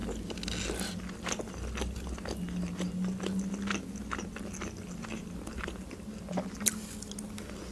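Close-miked chewing of fried chicken nuggets, with wet mouth clicks and small crunches scattered throughout.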